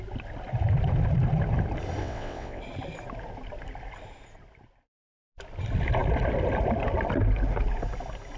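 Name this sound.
water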